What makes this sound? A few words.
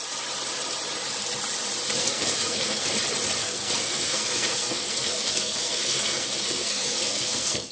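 sink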